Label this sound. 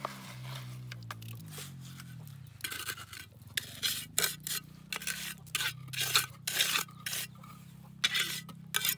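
scraping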